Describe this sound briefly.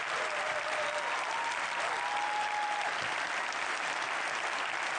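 A large audience applauding steadily and at length.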